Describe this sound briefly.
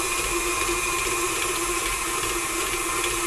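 KitchenAid stand mixer running steadily on its flat beater, creaming a block of softened cream cheese in a stainless steel bowl: an even motor whine that holds one pitch.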